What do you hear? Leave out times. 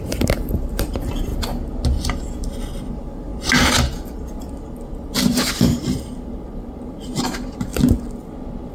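Hands handling a paper checklist insert and hard plastic hexagonal toy capsules: irregular bursts of paper rustling and crinkling mixed with short clicks and taps of plastic being set down and touched.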